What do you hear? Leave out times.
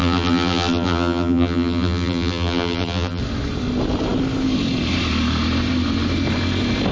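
Motorcycle engine running as it is ridden slowly, its note rising and falling gently with the throttle.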